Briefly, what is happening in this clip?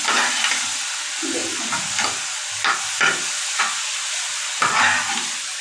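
Chopped vegetables sizzling in a little oil in a steel frying pan, with a metal spoon stirring and scraping against the pan in irregular clinks and scrapes.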